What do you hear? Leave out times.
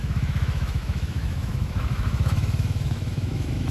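A motor vehicle engine running.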